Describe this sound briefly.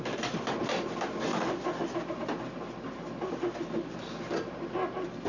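Packing being handled: plastic wrapping rustling and crinkling, with scattered knocks and clunks as parts and the foam insert are moved.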